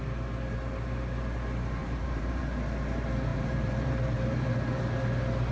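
Steady low electrical hum with a faint steady whine above it, from commercial kitchen refrigeration and ventilation equipment running; it grows slightly louder near the end.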